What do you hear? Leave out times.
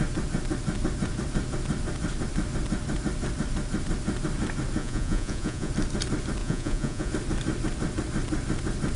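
Steady low background hum, with a few faint clicks from handling a small plastic toy figure and its stickers.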